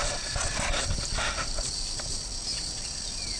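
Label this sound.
handling noise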